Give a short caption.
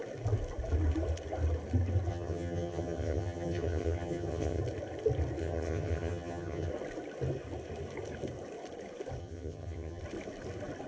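Underwater ambience heard through a camera housing: a steady, muffled wash of water noise with irregular low rumbling surges that come and go.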